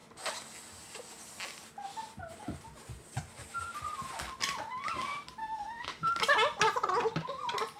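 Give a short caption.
A long spiral latex balloon being blown up by mouth: puffs of breath pushed into it.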